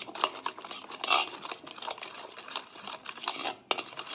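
A hand mixing a thick butter and chilli-powder marinade paste in a stainless-steel pot: irregular wet squishing and scraping of fingers against the metal, with a few sharp clicks.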